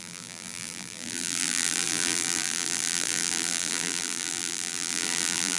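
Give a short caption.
Hamburger patties sizzling on a Char-Broil portable grill.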